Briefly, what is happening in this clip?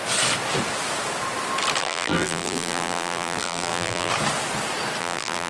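Handling of a plastic compost bin at its top: scattered knocks and scraping or rustling.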